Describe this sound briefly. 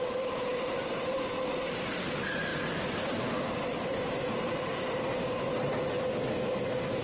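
Container freight train passing close through a station.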